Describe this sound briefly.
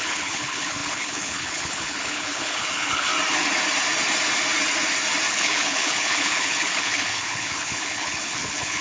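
Band sawmill running, its blade cutting lengthwise through a hard acacia log with a steady mechanical noise.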